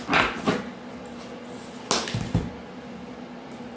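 Tarot cards being handled, with a card slid off the deck: a few short rustles and snaps in the first half, then quiet handling.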